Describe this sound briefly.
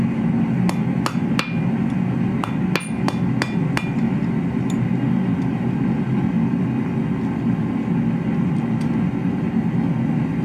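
Hand hammer striking a small steel bar on a steel anvil in irregular clusters of blows, each with a short metallic ring. A steady low roar runs underneath.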